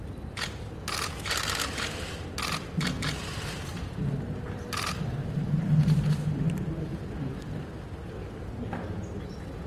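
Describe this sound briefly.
Camera shutters clicking in quick runs.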